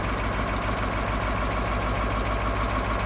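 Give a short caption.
Detroit Diesel 8.2-litre V8 diesel engine of a grain truck idling steadily.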